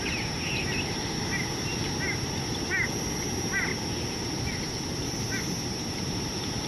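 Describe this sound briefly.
Outdoor bush ambience: scattered bird chirps and short whistles over a steady high-pitched drone and a background hiss.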